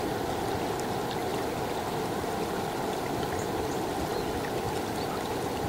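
Fast-flowing river water rushing steadily, with a few faint scattered ticks.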